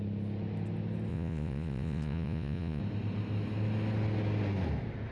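Road vehicles driving by: a charter bus and a station wagon, a steady engine hum over tyre and road noise. The hum drops away about four and a half seconds in.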